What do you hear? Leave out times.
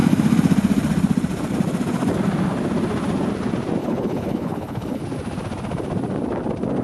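Ka-52 coaxial-rotor attack helicopters running on the ground and flying past, giving steady rotor and turbine noise.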